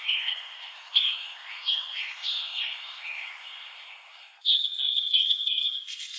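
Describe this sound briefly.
Many birds chirping and whistling in a dense chorus of short calls.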